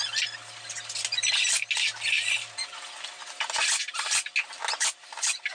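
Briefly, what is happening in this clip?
Irregular sharp clicks and taps as wood trim molding is set against the wall and fastened with a brad nailer.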